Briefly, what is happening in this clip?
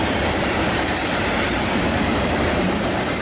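Freight cars of a long mixed train rolling past at close range: gondolas, flatcars and covered hoppers, their steel wheels running over the rails in a loud, steady rumble and clatter.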